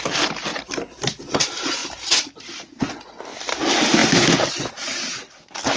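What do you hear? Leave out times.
Plastic wrapping crinkling and a cardboard box rustling as hands handle and lift out the bagged part, in irregular bursts with small knocks.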